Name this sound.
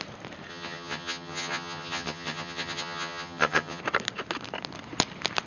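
campfire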